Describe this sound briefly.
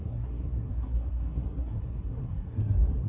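Steady low rumble of a car's road and engine noise heard inside the cabin while driving.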